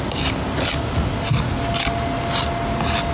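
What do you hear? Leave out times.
A steel jointing tool scraping along fresh mortar joints in concrete blockwork as the joints are struck.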